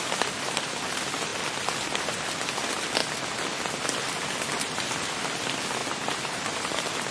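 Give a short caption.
Steady rain falling, with many separate drop hits ticking through it.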